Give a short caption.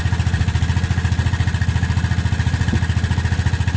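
Small fishing boat's motor running steadily under way while trolling, a fast, even, low chugging with no change in speed.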